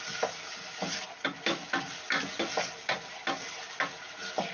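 A wooden spoon stirring and scraping in a stainless steel pot, giving about a dozen irregular knocks, while chopped onions and peppers sizzle faintly as they sauté in oil.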